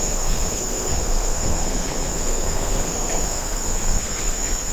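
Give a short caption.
Steady, high-pitched insect chorus with no break, over an uneven low rumble.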